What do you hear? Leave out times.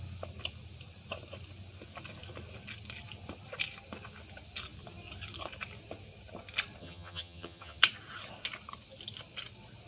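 A person chewing a mouthful of rice and curry close to the microphone, with frequent short sharp mouth clicks and the odd crunch.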